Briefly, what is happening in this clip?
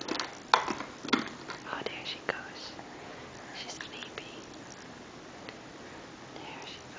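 A baby's mouth sounds while eating.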